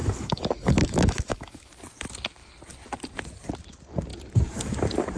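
Fresh soft snow crunching close to the microphone in short, irregular crunches, loudest about half a second in and again near the end.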